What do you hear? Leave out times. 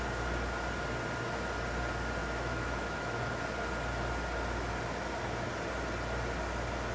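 Barge engine room: loud, steady machinery noise with a deep engine rumble and steady whining tones.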